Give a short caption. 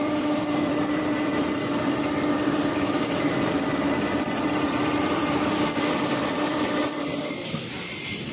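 Richpeace automatic pillow case sewing machine running: a steady whine of several tones from its drives.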